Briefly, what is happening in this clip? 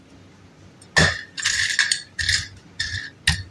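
Brittle flakes of dried multani mitti (Fuller's earth) clinking and rattling against a steel plate as they are peeled and handled.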